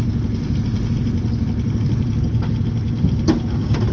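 Small outboard motor on an aluminium jon boat running steadily at idle, with a few short, sharp knocks over it.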